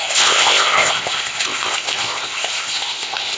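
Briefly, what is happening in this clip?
Live fish thrashing in a plastic drum of water.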